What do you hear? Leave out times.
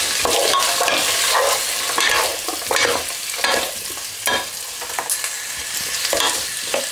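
Diced potatoes, carrots and onion frying and sizzling in a pot, stirred and scraped with a wooden spatula: a steady sizzle with many short scrapes and knocks against the pan.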